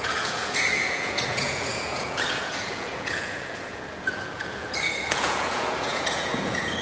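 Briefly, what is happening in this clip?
Court shoes squeaking on badminton court mats in many short, high chirps.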